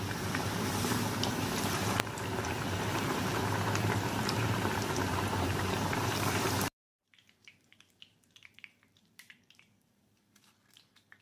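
Hot oil deep-frying a breadcrumb-coated tuna cutlet: a steady sizzling hiss with a few small pops. About six and a half seconds in it cuts off abruptly to near silence, with only a few faint ticks.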